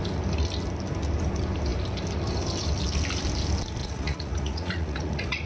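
Rice vermicelli deep-frying in hot oil in a wok: a continuous sizzle with many sharp crackles and pops, while the puffed noodles are lifted out with a wire mesh strainer. A steady low hum runs underneath.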